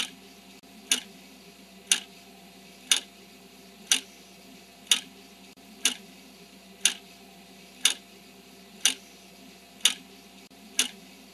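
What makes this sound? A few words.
clock tick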